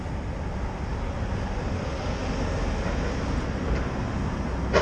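Demolition excavator working at a distance: a steady low rumble mixed with wind on the microphone, with a short, sharp louder sound about five seconds in.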